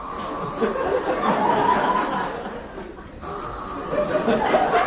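A group of young actors laughing together in two bouts, with a short break about three seconds in.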